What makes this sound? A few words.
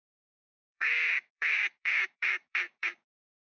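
duck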